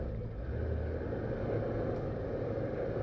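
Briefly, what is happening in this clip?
Steady low rumble with a few held low tones, growing gradually louder.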